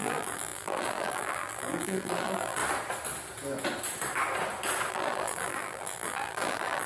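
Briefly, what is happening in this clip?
Table tennis rally: a plastic ball clicks off the table and the rubber paddle again and again in a quick, steady rhythm as topspin returns are hit.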